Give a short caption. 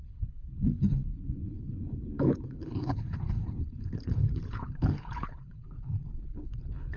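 Muffled rushing and gurgling of water on an underwater camera.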